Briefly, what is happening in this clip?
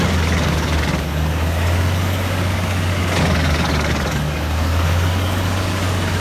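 Doppstadt DH 812 Q wood chipper and the tractor driving it, running under load with a heavy, steady drone that wavers in pitch.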